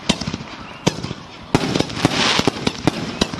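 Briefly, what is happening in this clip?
Fireworks finale.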